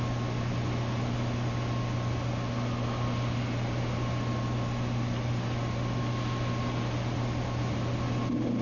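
Steady low hum with an even hiss and a faint thin high tone: the constant background noise of the room and sound system. A short louder sound comes near the end.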